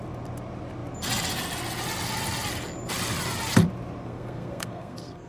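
A ratcheting screwdriver backs out the screws that hold a GFCI receptacle in a metal weatherproof box, clicking in two stretches: one about a second and a half long, then a shorter one.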